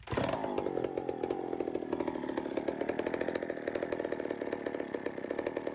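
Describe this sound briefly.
McCulloch 797 big-bore two-stroke chainsaw being started.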